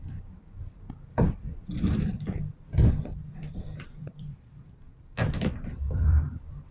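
Small knife cutting and scraping raw dove meat off the bone on a wooden cutting board, with a few dull knocks of the blade and hands against the board.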